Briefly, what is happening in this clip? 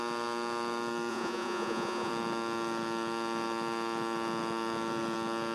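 Honda Urban Express moped engine running at speed with a steady, high buzzing note.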